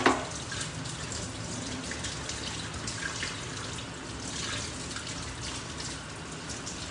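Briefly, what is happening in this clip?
Kitchen tap running steadily into a stainless-steel sink as live mud crabs are rinsed under it. A few sharp knocks of crab shell against the sink break through.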